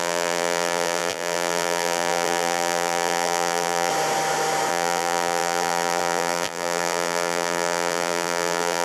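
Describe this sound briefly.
Heat gun running on its lowest setting, blowing a steady rush of hot air with a faint high whine.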